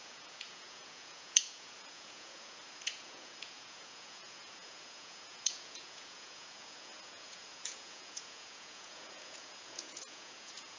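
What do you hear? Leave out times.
A knife cutting open the shrink-wrap on a charging cable.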